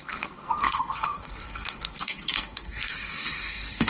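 Dry rice paper crackling and crinkling as it is handled and rolled around food, an irregular string of crisp clicks.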